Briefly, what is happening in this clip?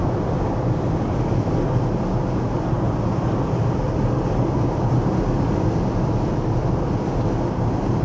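Steady road noise inside a car cruising at highway speed: a continuous low drone of tyres and engine with no distinct events.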